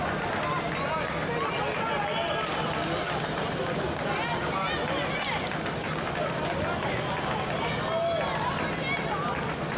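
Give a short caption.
Indistinct voices of players and staff calling out and talking across an open football pitch, heard from a distance, over a steady low hum.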